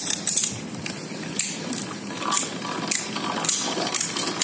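Irregular light metallic clicks and clinks, several a second, uneven in spacing and strength.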